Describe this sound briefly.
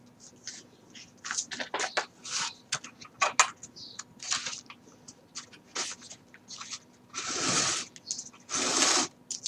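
Paper signatures rustling and scraping against each other and the table while waxed thread is drawn through their sewing holes: a string of short, light scratches.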